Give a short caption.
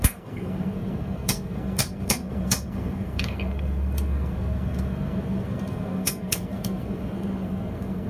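Hand hammer striking hot steel on a steel anvil.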